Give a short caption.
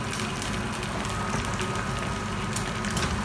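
Cooked white rice frying in a nonstick pan with a steady sizzle, stirred with a wooden spatula that gives scattered light taps and scrapes against the pan.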